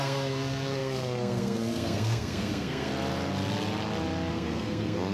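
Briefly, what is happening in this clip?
Several stock-car engines racing around a dirt track, loud and overlapping, their pitch rising and falling again and again as the cars rev, lift and pass.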